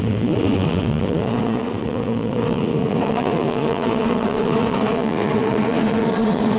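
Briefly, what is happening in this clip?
Several formula race car engines revving on the starting grid, with many quick up-and-down blips of the throttle overlapping.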